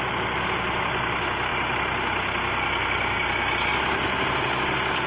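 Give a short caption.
Sonalika tractor's diesel engine running steadily while working the hydraulic tipper that raises the trailer to dump sand.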